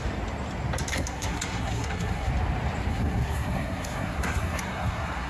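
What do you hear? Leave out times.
Fibreglass extension ladder being handled and raised, giving a few light knocks and clicks over a steady low background rumble.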